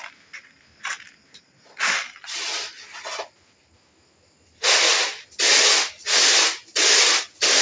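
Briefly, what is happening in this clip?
Dry red lentils (masoor dal) rustling on a woven bamboo tray as they are spread and picked over by hand.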